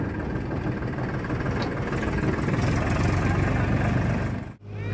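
Farm tractor's diesel engine running steadily while pulling a loaded trailer, heard from on board. It cuts out sharply for an instant near the end, then a steadier low hum resumes.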